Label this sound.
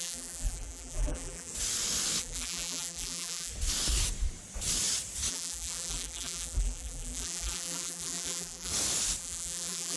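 spray gun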